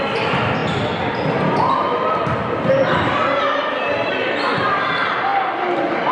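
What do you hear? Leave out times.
Crowd noise in a large echoing gym during a basketball game: spectators talking and shouting.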